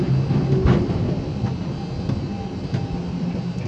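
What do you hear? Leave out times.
Ship-to-shore quay crane machinery running, heard from the operator's cab: a steady low hum from the drives.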